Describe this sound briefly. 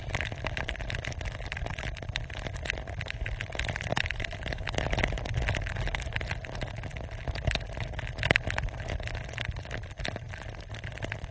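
Rainwater around a partly submerged GoPro housing, heard muffled: irregular small taps and crackles over a low rumble.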